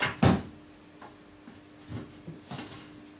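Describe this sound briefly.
Wooden flat-pack furniture panels and rails being handled and fitted together: scattered clicks and clunks.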